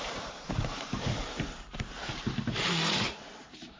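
Brace wrench spinning wheel nuts onto a tractor's front wheel hub, with metal clinks and scraping. A louder noisy burst comes about three seconds in.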